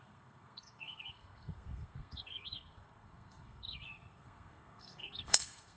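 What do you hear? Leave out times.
Birds chirping on and off throughout.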